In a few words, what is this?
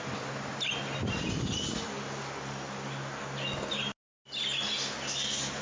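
budgerigar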